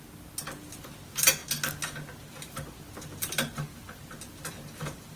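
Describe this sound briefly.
Irregular light clicks and taps of hands fitting a monitor mount bracket and its screws to the back of a computer monitor, with a few sharper knocks among them.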